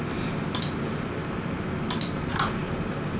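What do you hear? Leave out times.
Scattered clicks of a computer mouse and keyboard, about seven short sharp clicks at irregular intervals.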